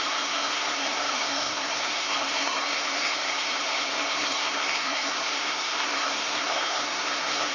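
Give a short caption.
Portable bandsaws run at full speed, cutting through 2-inch steel tubing with 1/8-inch walls: a steady motor whine with the blade rasping through metal.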